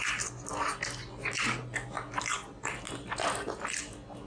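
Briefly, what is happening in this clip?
Close-miked eating sounds: a person chewing and lip-smacking mouthfuls of rice and chicken curry, with the wet squish of fingers mixing rice on the plate. Many short, irregular smacks and clicks.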